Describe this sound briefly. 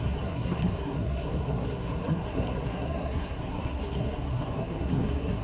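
Passenger train's running noise heard from inside the carriage: a steady low rumble of wheels on rail.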